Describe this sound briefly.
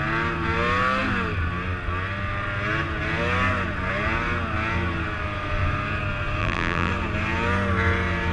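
Snowmobile engine revving up and down continually as the sled is ridden through deep powder.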